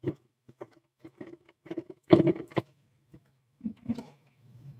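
Metal spoon spreading sticky strawberry jam over a soft sponge cake layer: faint, irregular soft scrapes and dabs, the loudest cluster about halfway through.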